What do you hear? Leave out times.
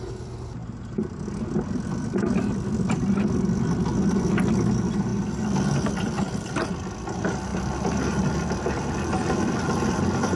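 Chain-driven electric ride-on miniature locomotive running along the track with a gondola car in tow: a steady low rumble and whir from the wheels and drive, with scattered sharp clicks and knocks.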